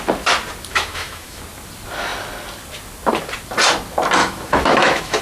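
A wooden front door being unlocked and opened: a run of sharp clicks and knocks as the latch and lock are worked, loudest about four and a half seconds in.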